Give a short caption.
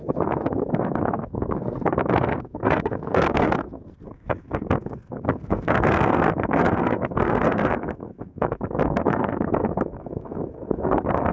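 Wind buffeting the camera microphone in uneven gusts.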